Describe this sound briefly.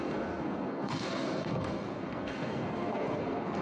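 Badminton rackets striking a shuttlecock during a rally.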